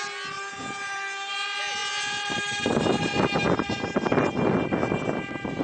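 Small two-stroke engines of radio-controlled pylon racing planes, a steady high-pitched whine in the air. From about two and a half seconds in, gusty noise of wind buffeting the microphone comes in over it.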